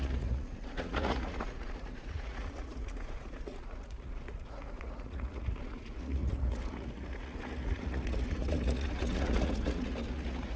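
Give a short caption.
Mountain bike on the move: wind buffets the microphone over the rumble and rattle of the bike and its tyres, with several louder knocks scattered through.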